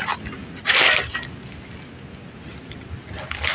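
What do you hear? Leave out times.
Irregular crunching, rustling and knocking as a heavy mechanical warning siren is lifted and set back onto its mount, mixed with close handling noise from the hand holding the phone.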